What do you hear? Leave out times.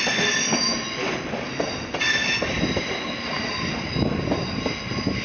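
A London Midland Class 350 electric multiple unit running through the station, its wheels clicking over rail joints.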